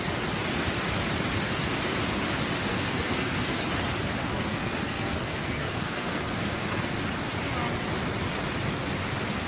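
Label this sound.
waterfall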